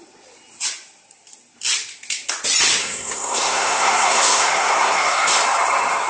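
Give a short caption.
A few clicks as a bicycle tyre is set in a ring-type stretch wrapping machine.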